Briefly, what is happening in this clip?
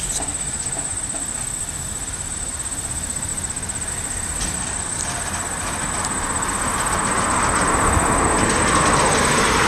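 Freight cars rolling slowly past over a steel bridge.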